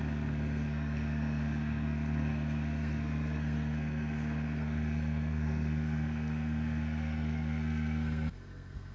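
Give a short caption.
A vehicle engine running steadily at a low, even pitch.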